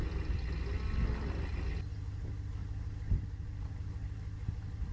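An engine idling steadily with a deep, even hum that turns duller about one and a half seconds in, with a single light knock partway through, and cuts off suddenly near the end.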